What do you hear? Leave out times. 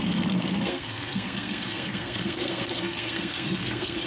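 Hands squeezing and kneading a soapy, foam-filled sponge, a soft wet crackle of popping suds. After a short pause a kitchen tap is turned on and water runs steadily over the sponge into a stainless-steel sink, loudest as the tap opens.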